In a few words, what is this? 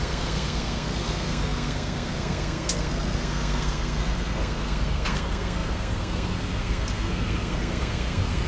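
traffic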